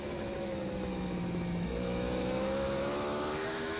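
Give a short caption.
Yamaha R1 superbike's inline-four engine at racing pace, heard from the bike itself.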